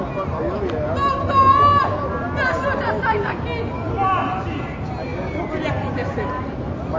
Calçadão de Londrina: Apresentação teatral: Praça Willie Davids - Apresentação teatral: Praça Willie Davids / Theatrical presentation: Willie Davids Square
Panorama sonoro: grupo apresentava uma peça teatral, em um sábado no início da tarde, como parte da programação da ação comercial “Londrina Liquida”. As falas dos atores e as músicas cantadas por eles não tinham auxílio de aparelhos amplificadores e, mesmo assim, destacavam-se dentre os sons do local. Ao entorno do grupo, muitas pessoas, dente elas crianças, acompanhavam a apresentação.
Sound panorama: group performed a theatrical play, on a Saturday in the afternoon, as part of the commercial action program "Londrina Liquida". The speeches of the actors and the songs sung by them did not have the aid of amplifying apparatuses and, nevertheless, they stood out among the sounds of the place. Around the group, many people, including children, followed the presentation.
Londrina - PR, Brazil, July 2017